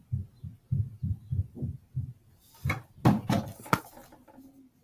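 Handling noise from a baseball patch card held close to the microphone: about ten soft, low thumps over two seconds, then a burst of rustling with a few sharp clicks as the card is moved and turned over.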